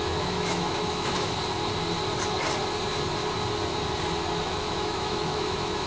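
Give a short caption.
Tram running along its line, heard as a steady rolling hum with a constant whine.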